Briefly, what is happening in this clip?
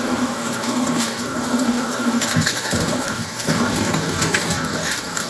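Half-horsepower garbage disposal running with a steady motor hum, grinding whole apples forced down into it with a wooden plunger.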